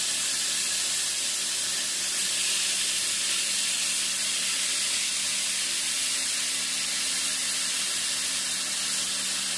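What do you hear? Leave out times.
Marinated chicken thighs sizzling with a steady hiss as they are laid on the preheated grill plate of a PowerXL Air Fryer Grill, over the appliance's steady fan hum.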